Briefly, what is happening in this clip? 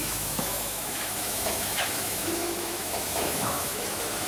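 Automated cactus-cutting planting machine running.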